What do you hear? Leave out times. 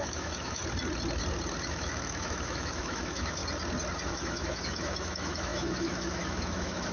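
Massey Ferguson 7250 tractor's diesel engine running steadily under load, driving a threshing machine whose drum and fan run continuously as crop bundles are fed in.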